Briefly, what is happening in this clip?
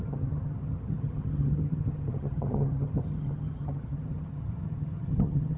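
Aerial firework shells bursting.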